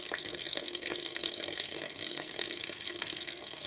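Hot water from a solar batch water heater running steadily out of its outlet tap, splashing over a thermometer probe held in the stream.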